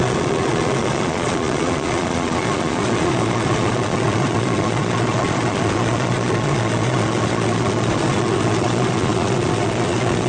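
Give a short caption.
White 160AX 386-cubic-inch six-cylinder gasoline engine of an M2A1 halftrack idling steadily, freshly rebuilt and being run in.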